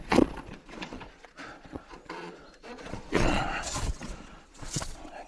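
Electric mountain bike creeping over rock: irregular knocks and clatter as the tyres and frame bump over stones, with the rider's breathing and a short voiced sound near the end.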